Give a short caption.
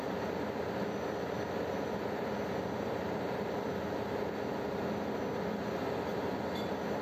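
Continuous loud ship's engine-room machinery noise: a steady din with several constant hum tones that does not change.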